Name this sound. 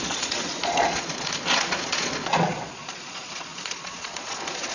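sizzling chicken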